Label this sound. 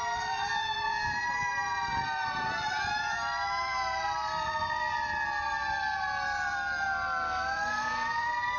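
siren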